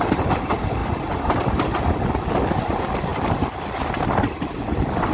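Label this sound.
train horn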